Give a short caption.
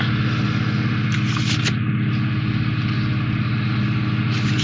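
Paper instruction booklet being handled and its pages turned.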